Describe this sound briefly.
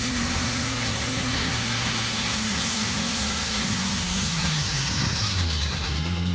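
Light super stock pulling tractor running at full power under load, a high turbo whine held steady over the engine.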